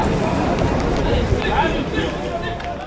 Ambiance au marché de l'Aigle, Zoom H6 et micros Neumann